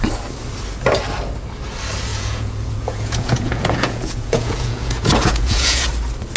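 Scattered light knocks and rubbing as items are handled and set down on a kitchen countertop, over a steady low hum.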